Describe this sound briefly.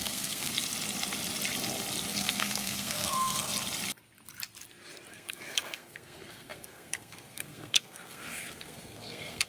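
Pork ribs dropped into hot oil in a wok, setting off a loud, steady deep-frying sizzle.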